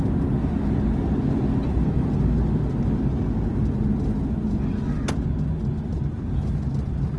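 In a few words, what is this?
car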